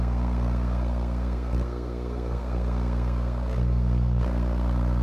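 Homemade magnetron microwave source's high-voltage transformer and cooling fan running while it transmits: a steady electrical hum with a buzzy edge, with a few faint knocks.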